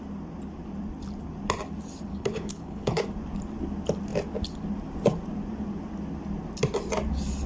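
Close-miked eating sounds: wet chewing of saucy instant noodles, and a metal spoon clicking and scraping on a tray as it cuts through fried egg, in scattered short, sharp clicks.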